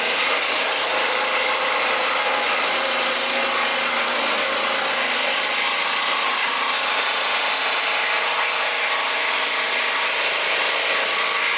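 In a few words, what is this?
scroll saw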